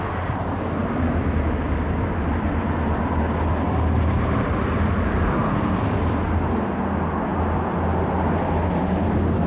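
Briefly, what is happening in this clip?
A truck's engine idling as it warms up.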